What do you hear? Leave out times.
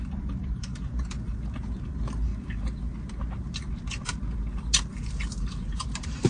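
Close-miked chewing and biting of fried food: many small wet clicks and crunches.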